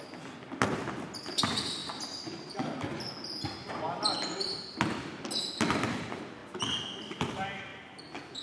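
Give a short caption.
A basketball bouncing again and again on a hardwood gym floor, with short high-pitched sneaker squeaks as players cut and stop, all echoing in a large hall.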